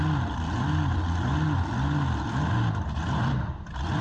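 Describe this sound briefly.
Drag boat's engine running steadily at low speed on the water.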